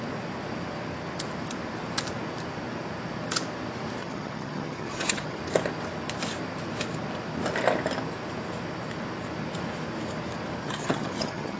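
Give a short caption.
Irregular sharp clicks and taps from a precision screwdriver working screws and small parts on a laptop's motherboard, over a steady faint hiss.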